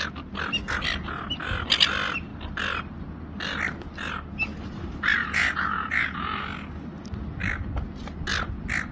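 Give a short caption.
Seagulls calling: many short cries, in quick runs, scattered all through.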